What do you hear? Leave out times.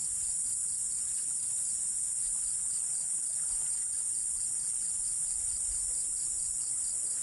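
Steady, high-pitched chorus of insects such as crickets or cicadas, with a fine rapid pulsing, sounding throughout.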